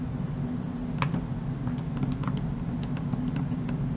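Buttons of a Texas Instruments BA II Plus calculator being pressed: a scattering of short clicks at an uneven pace, over a steady low hum.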